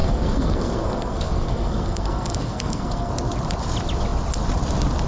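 Finches pecking at and cracking sunflower seeds among the husks right beside the microphone: scattered short, sharp clicks over a low rumble of wind on the microphone.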